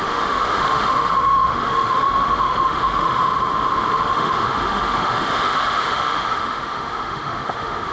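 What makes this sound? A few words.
motorcycle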